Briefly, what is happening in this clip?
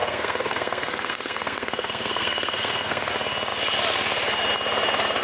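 Helicopter flying low and close: the rapid, even chop of its main rotor blades.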